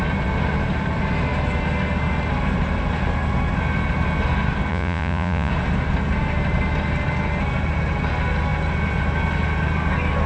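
Steady low rumble of a four-wheel-drive vehicle driving over a rough dirt track, engine and tyre noise heard from on board, with faint steady whines above the rumble.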